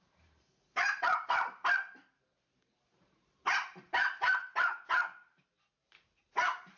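A small dog barking in quick runs of about three barks a second: four barks about a second in, six more in the middle, and a single bark near the end.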